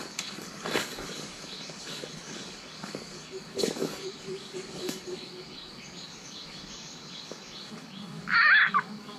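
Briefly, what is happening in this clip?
Small frogs calling.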